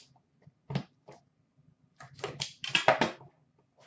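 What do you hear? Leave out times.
Small cardboard trading-card box being handled and opened by hand: several short clusters of scraping, rustling and light tapping.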